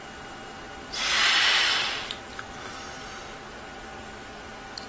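A man's deep breath, about a second long, as he winds up to a sneeze that has not yet come; another breath starts near the end.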